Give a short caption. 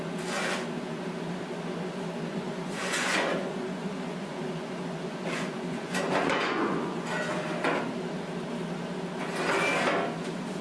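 Hammer blows on wood as the shipping skid is knocked apart under a CNC mill.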